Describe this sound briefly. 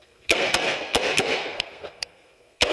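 Revolver firing six shots during a practical shooting stage.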